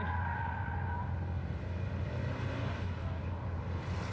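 Mitsubishi Lancer Evolution VIII's turbocharged 4G63 four-cylinder driven hard through a hillclimb corner, with a steady low engine note and its tyres squealing for the first second or so. Near the end the car passes close by with a rush of tyre and wind noise.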